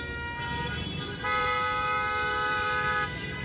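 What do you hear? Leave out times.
Congested city street traffic: a steady rumble of engines with vehicle horns honking.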